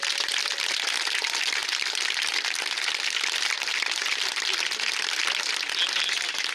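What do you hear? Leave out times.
Applause from a large crowd of cadets and spectators, a dense crackle of many hands clapping.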